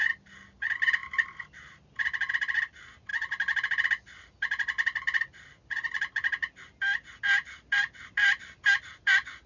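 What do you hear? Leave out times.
Hand-worked friction turkey call imitating a hen turkey.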